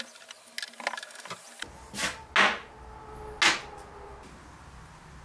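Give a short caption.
Small metallic clicks and scrapes of a screwdriver working a set screw in the screw press's steel collar.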